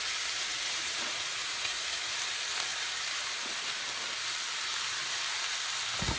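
Pork chunks frying in a very hot cast-iron pot as chopped onion is poured in: a steady sizzling hiss. A single sharp knock comes near the end.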